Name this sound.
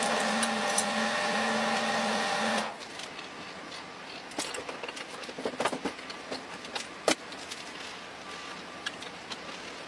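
lathe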